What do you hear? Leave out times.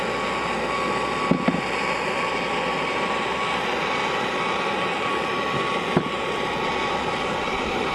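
Oxy-fuel torch flame hissing steadily.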